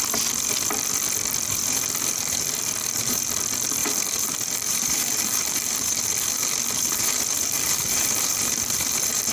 Bicycle Sound Take 1
Closeup sound of a bicycle chain.
Sanken Cos11
Wisycom MTP41 Transmitter
Wisycom MCR42 receiver
SoundDevices 633 Recorder
effect, gear, sound, pedals, Bicycle, noise, running